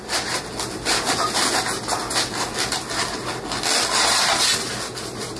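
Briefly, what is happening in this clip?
Rustling and handling of packaging as a boxed toy figure is unpacked, with scattered knocks and clicks.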